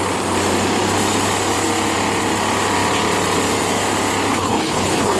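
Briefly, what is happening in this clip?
Unimat track tamping machine working: its engine and hydraulics run loud and steady while the vibrating tamping tines are driven into the ballast to pack it under the sleepers.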